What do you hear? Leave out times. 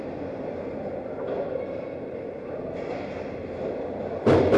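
Steady ice hockey rink noise with a few light knocks from play around the goal.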